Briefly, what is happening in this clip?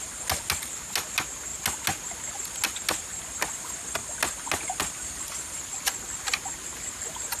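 Sharp clicks and taps of split bamboo strips knocking together as they are fitted into a handmade bamboo fish trap.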